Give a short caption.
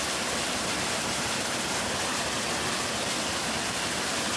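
Small mountain waterfall: a thin stream of water falling over a rock ledge and splashing onto boulders into a shallow pool, a steady rushing and splashing.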